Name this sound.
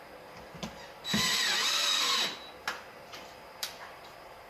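cordless drill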